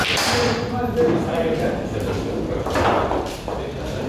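Pool balls on a sinuca table: a sharp knock as the cue ball strikes the object ball shortly after the start, and another sharp knock about three seconds in.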